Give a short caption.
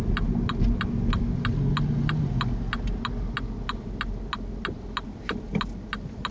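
Inside a moving car, the engine and road rumble run steadily.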